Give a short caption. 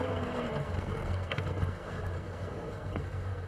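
Motorboat engine running under way, with a steady low hum and wind on the microphone.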